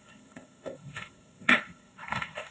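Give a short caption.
Plastic packaging being handled.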